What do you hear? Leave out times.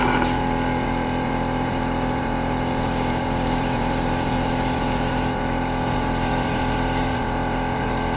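Small airbrush compressor motor humming steadily while the airbrush sprays a fine mist in four hissing bursts, each starting and stopping as the trigger is worked.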